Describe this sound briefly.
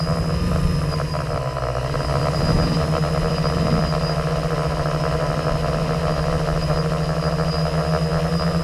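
Multirotor drone's electric motors and propellers running in flight, a steady hum with a thin high whine above it, heard through the camera carried on the drone.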